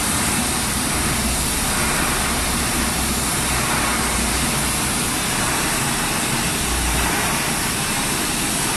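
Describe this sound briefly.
TIG welding arc burning steadily as a weld overlay is laid with filler wire.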